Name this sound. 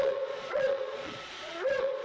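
dog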